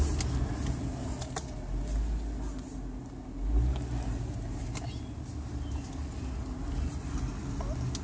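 Car interior noise while driving slowly: a steady low rumble of engine and tyres, swelling briefly about halfway through, with a few light clicks.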